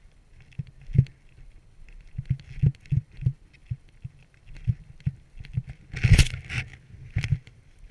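Riding down a snowy slope, heard through a helmet-mounted camera: irregular low thumps and knocks as the rider goes over bumps in the snow, and a loud scrape through the snow about six seconds in, with a shorter one about a second later.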